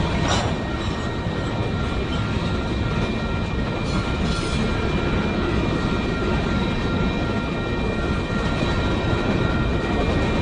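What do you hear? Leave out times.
Union Pacific freight train passing.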